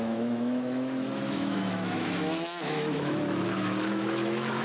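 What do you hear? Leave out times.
GT race cars accelerating out of a corner, engines climbing through the gears with a string of quick upshifts, each shift dropping the pitch before it rises again. There are two such runs.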